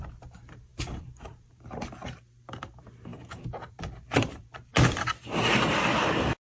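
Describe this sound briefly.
Plastic pry tool working round the seam of a Dell G15 laptop's plastic bottom cover.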